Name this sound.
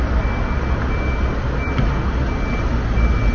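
reversing alarm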